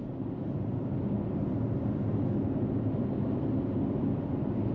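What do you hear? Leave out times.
Steady road and engine noise heard inside a moving car's cabin.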